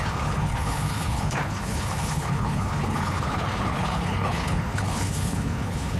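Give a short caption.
Steady low mechanical hum.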